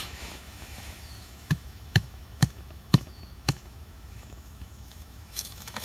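A run of five short, sharp clicks, about two a second, over a faint low background.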